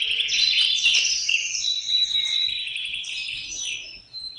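Birds chirping and trilling, many short overlapping calls, dipping briefly near the end.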